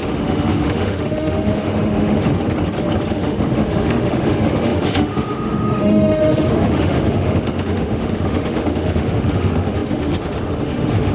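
Cat D5K LGP bulldozer working under load, heard from inside the cab: its diesel engine and steel tracks run steadily as the blade pushes dirt and asphalt millings. Faint high squeaks come and go, and there is a single sharp click about four and a half seconds in.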